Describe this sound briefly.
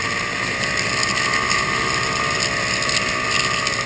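Snowmobile engine running under way on a snow trail.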